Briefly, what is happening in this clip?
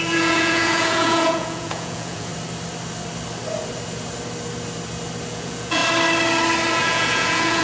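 Busellato Jet C21 CNC router running.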